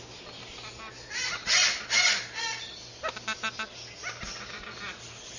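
Parrot chattering: a few loud, squawky calls a second and a half to two and a half seconds in, then a quick run of short chirps, then softer calls.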